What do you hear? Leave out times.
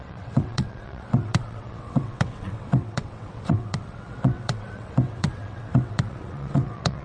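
Car engine running.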